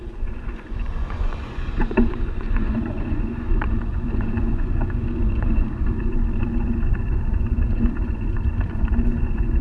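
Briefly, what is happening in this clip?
Steady rumble of wind and tyres on asphalt, heard from a camera riding on a moving touring bicycle, with a few constant hums running through it.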